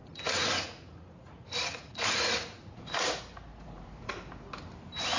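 Porter-Cable 20V cordless drill/driver run in about five short bursts, backing out the bolts at the battery module's connections.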